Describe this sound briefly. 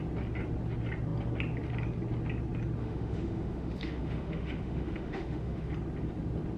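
Crunchy fried chicken being bitten and chewed.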